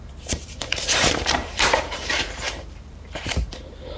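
Paper rustling as a picture-book page is turned and flattened, with one sharp crackle of the page near the middle.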